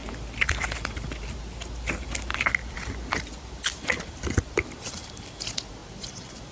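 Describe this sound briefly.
Clear slime being pressed, squeezed and pulled from a small plastic tub by fingers, making irregular sticky clicks and pops.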